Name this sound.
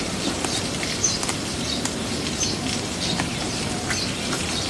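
bird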